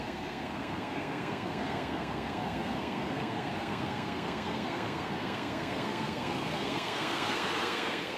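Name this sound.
ocean surf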